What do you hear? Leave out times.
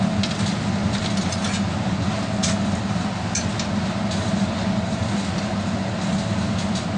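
A steady low hum with a faint higher tone runs throughout, with scattered light clicks and taps from hands handling a desktop PC's metal chassis and hard drive.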